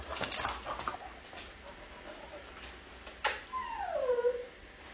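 A young dog gives one falling whine about three and a half seconds in. About half a second in there are a few sharp clicks and scuffles as the dog jumps up.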